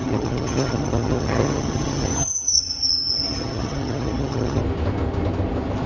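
Inside the car of a 2009 OTIS Gen2 machine-room-less traction lift travelling down: steady ride noise with a low hum. About two and a half seconds in, a brief high-pitched tone, falling slightly in pitch, lasts just under a second.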